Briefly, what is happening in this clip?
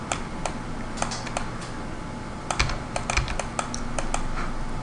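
Irregular clicks of a computer mouse and keyboard being worked, some coming in quick runs, over a faint steady hum.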